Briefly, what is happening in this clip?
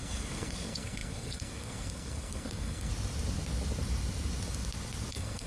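Open wood fire crackling under saury grilling on a wire mesh.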